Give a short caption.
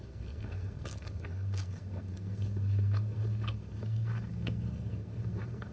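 Close-up mouth sounds of a person eating noodles: slurping strands in and chewing, with many small wet clicks, over a low steady hum.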